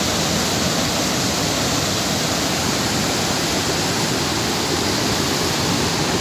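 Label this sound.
river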